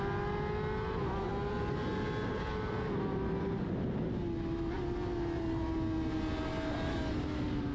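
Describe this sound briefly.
Sport motorcycle engine held at high revs while riding at speed, one steady high note that drifts slowly up and down with the throttle, over heavy wind rush.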